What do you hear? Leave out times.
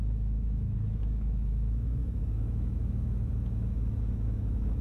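Cockpit drone of a Cessna 310's two piston engines running at low power as the twin taxis onto the runway: a steady, low rumble.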